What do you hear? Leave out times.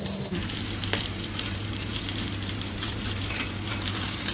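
Egg and cheese paniyaram sizzling in hot oil in a cast-iron paniyaram pan, with occasional clicks and scrapes of a metal spoon turning them in the wells. A steady low hum runs underneath.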